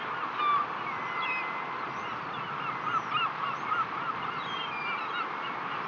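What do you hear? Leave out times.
A flock of birds calling all at once: a dense, continuous chatter of many short calls with scattered longer whistled notes above it. A faint steady wash of surf lies beneath.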